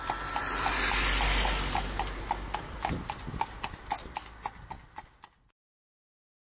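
Horse's hooves clip-clopping on an asphalt street, about four even strikes a second, as a bay gelding pulls a cart, over a low rumble. The sound cuts off abruptly about five and a half seconds in.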